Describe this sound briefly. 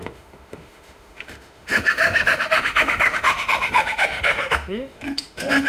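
Hand-held frame saw with a thin blade sawing a curved cut through a wooden board clamped in a vise: quick, rasping back-and-forth strokes.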